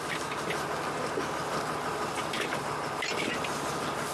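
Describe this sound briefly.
A fishing boat's engine running steadily, with scattered short knocks and clacks of rope and gear as the crew haul in the line over the gunwale.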